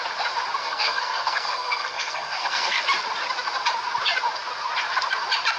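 A large flock of native chickens, roosters and hens, clucking and calling all at once: a constant din of many overlapping short calls.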